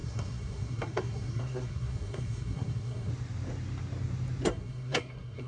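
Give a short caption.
Light metallic clicks and taps of a bolt and washer being fitted by hand into a steel tailgate hinge.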